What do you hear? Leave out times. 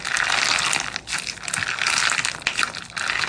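Clear chunky slime packed with green and white pieces being squeezed and kneaded by hand, making a dense crackling, crinkly noise.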